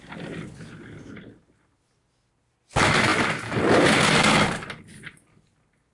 Modern office chair, pushed, rolled, and crashed. (created for radio play fx)